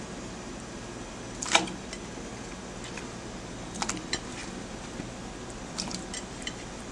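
Chunks of raw squash dropped one at a time into a pot of water, each landing with a short plop or splash; the first, about two seconds in, is the loudest, followed by a few smaller ones.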